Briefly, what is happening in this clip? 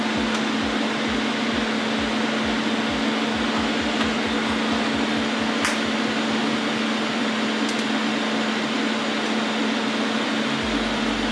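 TIG welding: a steady electric buzz from the arc and welder with a constant hum underneath.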